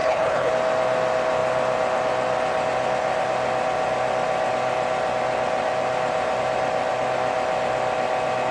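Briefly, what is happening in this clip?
Engine room of a NOHAB-built MÁV M61 diesel locomotive: its EMD 567-series V16 two-stroke diesel running steadily under way, with a steady high whine over the dense engine noise.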